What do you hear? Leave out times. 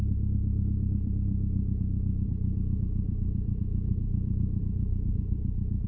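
2012 Mazdaspeed3's turbocharged 2.3-litre four-cylinder running through a single-exit axle-back exhaust, a deep steady exhaust note.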